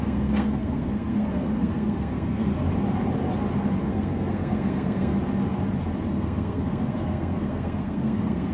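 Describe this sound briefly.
Cummins ISL9 inline-six diesel engine of a NABI 40-SFW transit bus running steadily, heard from inside the bus.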